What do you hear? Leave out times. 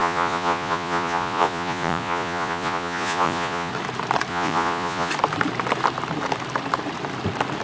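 Heavy rain falling, a dense crackle of countless drops.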